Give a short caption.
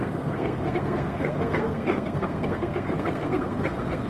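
A large flock of mallards quacking and chattering on the water as a continuous babble.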